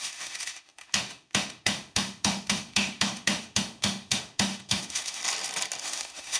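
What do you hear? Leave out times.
Metal meat mallet pounding a bone-in pork chop through parchment paper on the counter.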